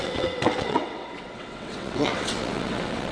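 A 180 kg wooden strongman log with steel plates dropped from overhead onto foam crash pads: one heavy impact about a third of half a second in, then a few smaller knocks as it settles.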